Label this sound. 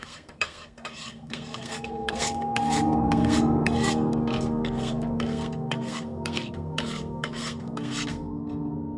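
knife sharpening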